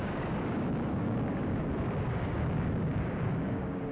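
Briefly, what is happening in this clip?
Air-raid bombardment: bomb explosions and rumble, with the whistle of falling bombs as long falling tones.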